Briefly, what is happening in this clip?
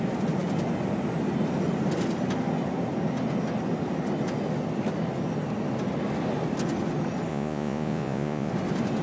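Steady drone of a heavy truck's diesel engine and tyres on a wet road, heard from inside the cab while driving at a constant speed, with occasional light clicks and knocks.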